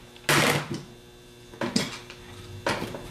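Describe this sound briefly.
Hammer tapping the lever arm housing of a Delco Remy 42MT heavy-duty starter to knock it loose from the field housing.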